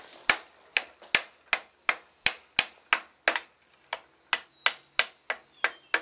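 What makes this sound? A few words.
hammer on anvil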